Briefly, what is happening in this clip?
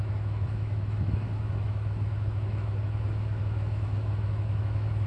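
An old ship's marine diesel engine running steadily, a constant low drone that neither rises nor falls.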